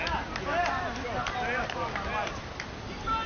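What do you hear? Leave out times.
Indistinct talk and calls from players and onlookers across a baseball field, with a few sharp clicks and a steady low rumble underneath.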